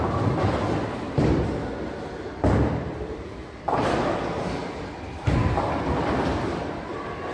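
Bowling balls crashing into ten-pins across a bowling alley: about five sudden crashes, each trailing off, over a steady rolling rumble.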